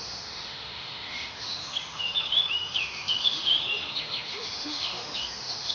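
Birds singing: quick runs of short chirping notes that start about one and a half seconds in, over a steady hiss of outdoor background noise.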